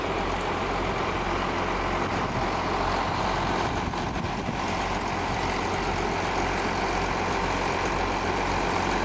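Diesel railmotor engine running steadily with a low hum; the sound cuts off suddenly near the end.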